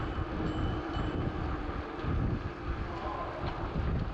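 Wind buffeting the microphone and bicycle tyres rumbling on a paved path while riding through a railway tunnel: a steady rushing noise with an uneven low rumble.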